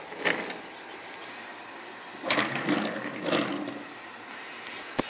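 Handling noise from wooden toy trains on a wooden track, moved by hand: scattered scuffs and rustles, then a single sharp click near the end.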